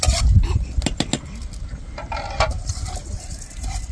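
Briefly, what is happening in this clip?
A few light clinks and knocks of metal bowls, a pan and a ladle being handled.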